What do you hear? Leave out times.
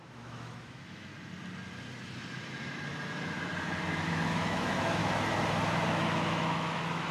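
A 2002 Ford Thunderbird with a 3.9-litre V8 drives past at a steady cruise.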